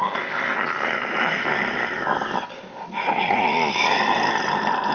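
Two long, rasping zombie-style growls, the second beginning about two and a half seconds in after a short break.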